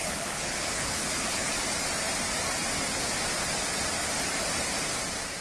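Steady rushing of a waterfall, an even wash of falling water; it eases slightly just before the end.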